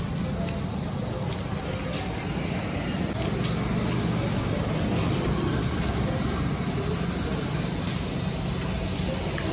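A vehicle engine running steadily with a low, even rumble.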